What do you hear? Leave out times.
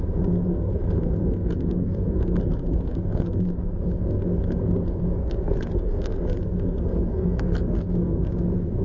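Cyclocross bike being ridden over rough off-road ground: a steady, loud rumble of tyres and drivetrain, with scattered clicks and knocks from the bike jolting over bumps.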